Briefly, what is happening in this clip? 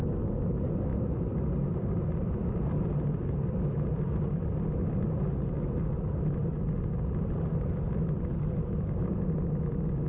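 Wind rushing over a bike-mounted GoPro's microphone on a fast road-bike descent: a loud, steady rumble.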